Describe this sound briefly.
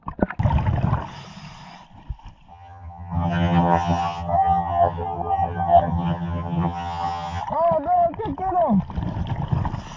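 Scuba regulator breathing underwater.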